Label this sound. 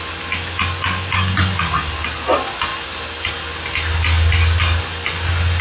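stylus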